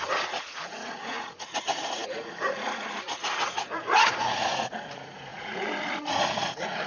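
Chained Kombai dog growling with teeth bared at a man reaching towards it, with one sharp, loud bark about four seconds in.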